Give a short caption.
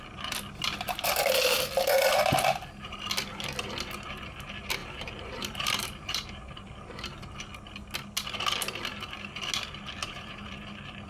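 Glass marbles rolling and clattering through a plastic marble-run toy's tubes and track pieces, a steady stream of light clicks and taps.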